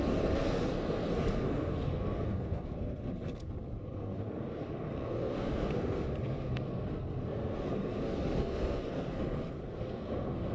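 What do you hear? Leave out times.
Wind buffeting a helmet-mounted camera's microphone as a downhill mountain bike descends at high speed, mixed with the rattle of tyres and bike over a rocky dirt trail. The noise swells and eases with speed.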